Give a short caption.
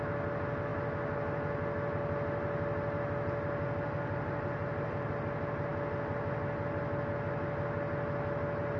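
Steady drone of a ship's running machinery: a constant hum with a clear steady tone over an even rushing noise.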